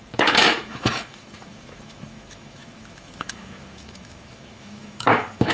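Small metallic clicks and clinks from a lock cylinder being taken apart: tweezers and brass lock pins tapping against the housing and the pin tray. They come in two short clusters, one about half a second in and a louder one near the end.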